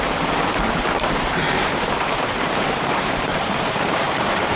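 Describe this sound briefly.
Steady rain falling on a building site, an even hiss with a few sharper drop ticks.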